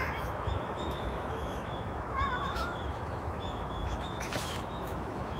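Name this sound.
cat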